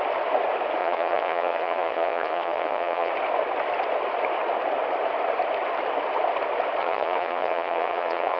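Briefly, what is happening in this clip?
Shallow stream running over rocks, a steady babble and rush of water.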